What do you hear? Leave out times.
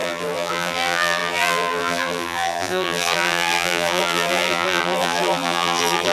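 A voice talking throughout over the sound of the hall.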